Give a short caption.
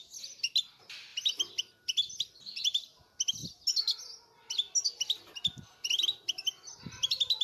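European goldfinches twittering in a continuous stream of quick chirps: the goldfinch 'batbata' call used as a lure for trapping goldfinches.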